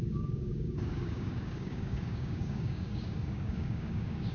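Diesel-electric locomotive moving light engine during shunting, its diesel engine giving a low, steady drone as it rolls slowly along the track.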